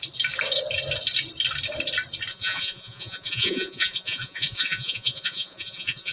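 Hot oil bubbling and crackling in a brass kadai, with oil dripping back into it from a slab of fried paneer held above to drain. There is a dense, irregular run of small crackles.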